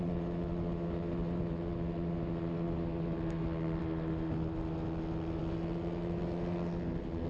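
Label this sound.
motorcycle engine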